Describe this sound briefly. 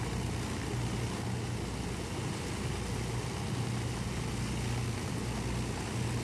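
The four Rolls-Royce Merlin V12 engines of an Avro Lancaster bomber running together at low power, a steady deep drone with the whirr of the propellers.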